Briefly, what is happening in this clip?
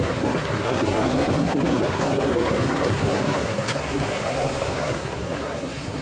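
Sea water washing against the shore rocks, with wind on the microphone: a steady rushing noise.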